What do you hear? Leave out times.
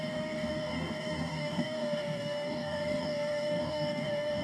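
The RC excavator's onboard motor runs steadily with an even, unchanging whine, heard from the cab, over a rough low rattle of vibration.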